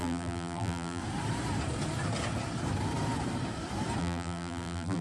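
Garbage truck with an automated cart arm working at the curb: its engine runs steadily, a faint whine rises and falls a few times, and there are several short clunks.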